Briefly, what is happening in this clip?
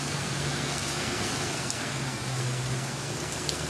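Steady rain falling on a wet concrete driveway and puddles, with scattered drops ticking close by.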